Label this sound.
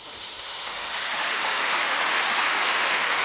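applause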